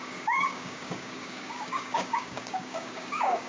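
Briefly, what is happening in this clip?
Five-week-old Chinese Crested puppies squeaking and whimpering as they jostle to nurse: a string of about fifteen short, high, rising squeaks.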